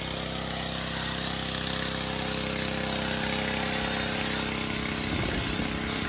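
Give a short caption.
A pressure washer's small engine running steadily, with the hiss of a foam cannon spraying. The engine note and the loudness change abruptly a few times.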